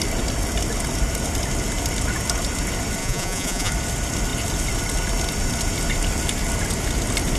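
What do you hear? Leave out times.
Underwater ambience picked up by a camera in its housing: a steady rushing hiss of water with many faint scattered crackles.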